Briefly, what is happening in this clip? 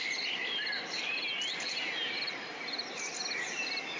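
A looped nature-ambience track: small birds chirping over a steady, pulsing insect trill.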